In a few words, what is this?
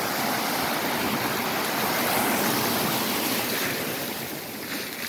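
ocean waves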